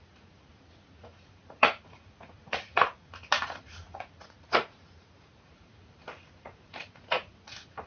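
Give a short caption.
A sheet of paper being handled and folded by hand, giving scattered short crackles and rustles as it is creased.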